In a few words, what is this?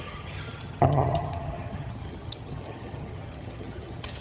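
dartboard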